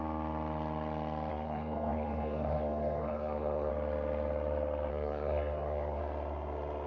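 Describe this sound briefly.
Cessna 172R Skyhawk's four-cylinder Lycoming engine and propeller at full takeoff power during the takeoff roll and climb-out. The sound grows louder as the plane climbs past.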